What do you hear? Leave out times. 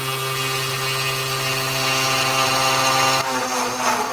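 Two Trees TTC450 CNC router's 24 V spindle motor whining steadily while a single-flute end mill cuts lettering into an 18 mm wooden board, with rough chip noise over the whine.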